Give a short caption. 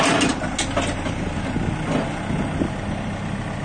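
Backhoe loader's diesel engine running.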